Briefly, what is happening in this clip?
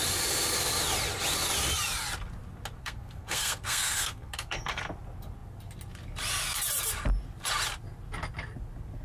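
Cordless drill/driver driving screws into a plywood deck.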